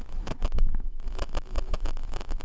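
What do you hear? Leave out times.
Mountain bike rolling fast over wooden ramps: the tyres rumble on the boards while the bike and handlebar camera rattle with dense, irregular knocks, and wind buffets the microphone.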